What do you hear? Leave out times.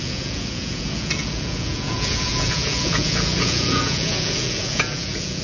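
Mee goreng noodles sizzling in a large wok while a metal spatula stirs and scrapes them.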